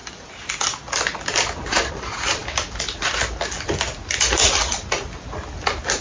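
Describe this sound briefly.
Hands handling a Canon zoom lens and its caps and packaging: a faint run of light plastic clicks and rustles.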